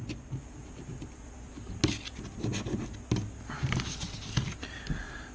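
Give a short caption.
Red plastic scratcher tool scraping the scratch-off coating of an instant lottery ticket, in several short bouts of scratching strokes with pauses between.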